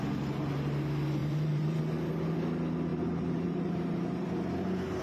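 A large truck's engine running close by, a steady drone over street traffic noise, which stops about four and a half seconds in.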